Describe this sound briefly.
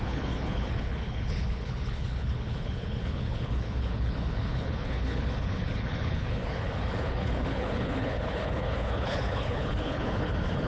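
Steady low rumble of road traffic heard outdoors.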